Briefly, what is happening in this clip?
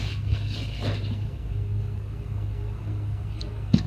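Cardboard shipping box scraping and rustling against a rolled heavy PVC inflatable boat as it is pulled off, over a steady low mechanical hum.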